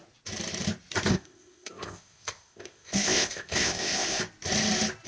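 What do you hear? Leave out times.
Juki single-needle industrial sewing machine stitching through layers of fabric in stop-start runs.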